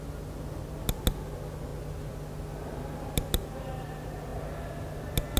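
Soft sharp clicks in pairs, three pairs about two seconds apart, over near silence with a faint low hum.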